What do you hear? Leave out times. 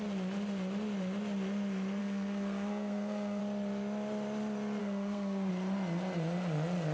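Dodge Ram diesel pickup pulling a loaded sled at full throttle.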